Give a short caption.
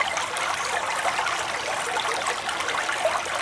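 Steady rushing of a flowing stream, with a few short, faint bird chirps over it now and then.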